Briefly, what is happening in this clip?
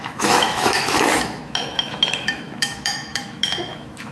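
Wooden chopsticks clinking and scraping against a ceramic bowl of soup-soaked rice, many sharp taps.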